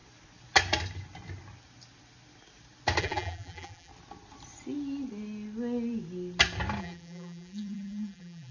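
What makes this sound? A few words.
tongs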